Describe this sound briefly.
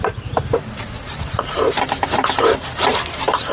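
Kitchen knife cutting pineapple on a wooden board.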